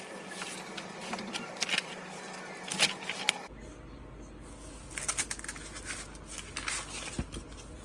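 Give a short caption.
Paper rustling as booklet and book pages are handled and turned on a desk, with a few light knocks.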